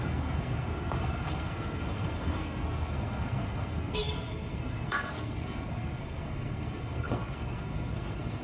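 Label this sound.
road traffic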